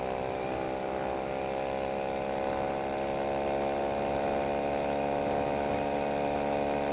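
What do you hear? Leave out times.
2017 SSR SR125 pit bike's single-cylinder four-stroke engine pulling away under throttle.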